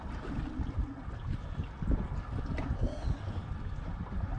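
Wind buffeting the microphone, with water lapping and slapping against the aluminium hull of a drifting boat in a choppy sea.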